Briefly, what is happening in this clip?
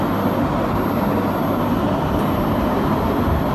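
Steady ambient rumble and background noise with no distinct events, level throughout.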